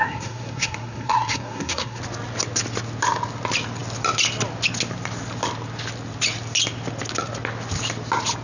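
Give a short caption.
Pickleball rally: paddles hitting a hard plastic pickleball, a run of sharp pops and clicks at an uneven pace, with a steady low hum beneath.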